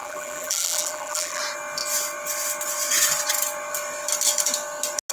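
Fenugreek seeds frying in hot oil in a frying pan, giving a faint, irregular sizzle and crackle over a steady low hum; the sound cuts out briefly about four and a half seconds in.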